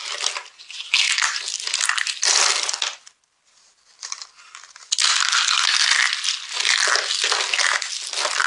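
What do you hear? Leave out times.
Dry carved soap curls crushed and crumbled between the fingers: crisp crackling and crunching as the brittle strips snap into flakes.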